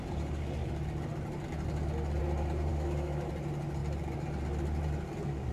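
Racing outboard engines of T-550 class powerboats idling at the pontoon: a steady low drone.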